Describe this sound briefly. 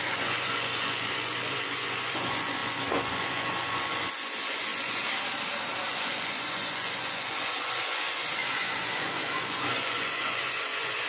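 Band saw running and ripping a wooden block into slats: a steady high hiss of the blade cutting through the wood.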